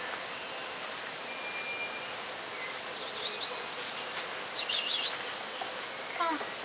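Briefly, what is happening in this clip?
Mountain forest ambience: an insect trilling steadily on one high note.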